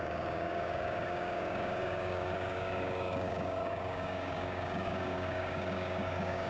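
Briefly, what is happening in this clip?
Yamaha 6 hp two-stroke outboard motor running steadily with its lower unit in a test drum of water, the propeller churning the water.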